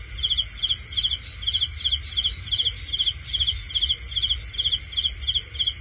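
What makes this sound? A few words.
cricket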